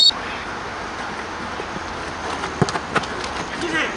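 A referee's whistle gives one short, shrill blast just after the start. About three seconds in, two sharp thuds of the football being kicked.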